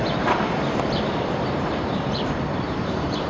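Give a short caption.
Cowbells clanking irregularly in the alpine pasture, small metallic clinks over a steady outdoor hiss.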